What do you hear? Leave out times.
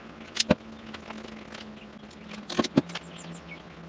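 Small sharp clicks from a hand crimping tool working 18-gauge wires into butt connectors.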